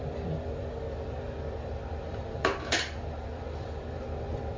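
Steady hum of a ventilation fan, with two short sharp clicks about a third of a second apart near the middle, as the trimmed flap of thin prepasted wallpaper is worked loose in the inside corner.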